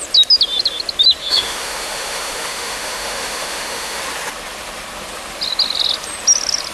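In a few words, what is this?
birds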